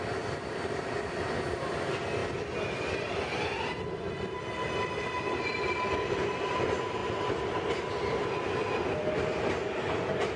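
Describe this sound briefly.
R142A New York City subway train pulling out of the station and running past.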